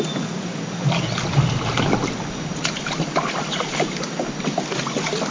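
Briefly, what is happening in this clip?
Paddle strokes of a Hunter 285 fishing kayak moving through shallow floodwater between trees.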